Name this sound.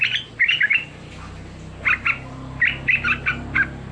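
bulbul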